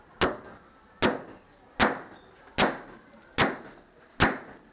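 Steady hammering on a building site: six evenly spaced hard blows, a little more than one a second, each with a short ringing tail.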